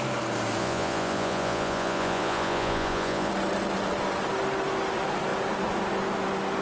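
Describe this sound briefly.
Suzuki Swift Sport ZC33S's 1.4-litre turbocharged four-cylinder engine making a full-throttle dynamometer pull.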